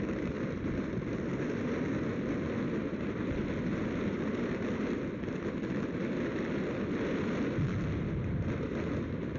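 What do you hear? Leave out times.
Aerial fireworks display: a few separate sharp bangs.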